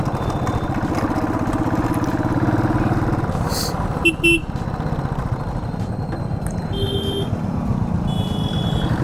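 Motorcycle engine running steadily under way, climbing a hill road. About halfway through, a vehicle horn gives two short, sharp beeps, and two fainter horn beeps follow near the end.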